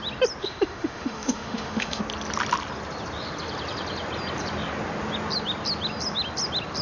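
Birds chirping throughout, short repeated tweets, with liquid poured from a teapot into a cup during the first second or so and a few light clicks a couple of seconds in.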